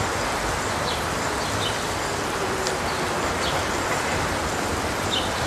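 Outdoor park ambience: a steady background hush with a few faint, short bird chirps scattered through it.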